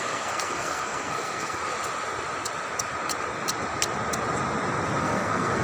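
Steady rushing outdoor noise of wind and surf on a beach, with a thin steady high tone running through it. A few short sharp clicks come around the middle.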